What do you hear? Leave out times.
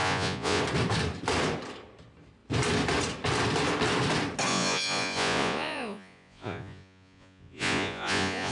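Sheet-steel gun safe being forced open with a sledgehammer and a pry bar: many loud metal bangs and clanks, with longer stretches of scraping and squealing metal as the door is levered.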